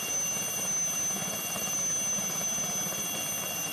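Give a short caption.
Aérospatiale SA 315B Lama helicopter running on the ground with its rotors turning. Its Turbomeca Artouste IIIB turbine gives a steady high-pitched whine of several tones over an even rush of engine and rotor noise.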